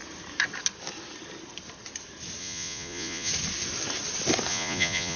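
Rustling through dry leaves and undergrowth with scattered sharp cracks of snapping twigs, the rustle growing louder from about two seconds in: wild boar moving through the scrub.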